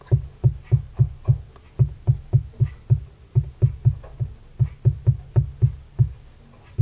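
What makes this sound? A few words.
pen on paper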